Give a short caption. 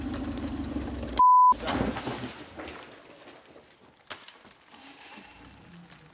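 Off-road 4x4 engines running.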